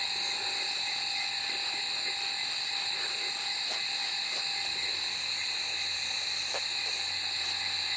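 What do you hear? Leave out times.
Steady night-time chorus of crickets, a continuous high-pitched trilling with no break, with a few faint soft clicks and knocks close by.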